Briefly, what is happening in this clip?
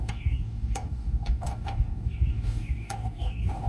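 Scattered small clicks and taps of a carburetor and its gaskets being handled by hand.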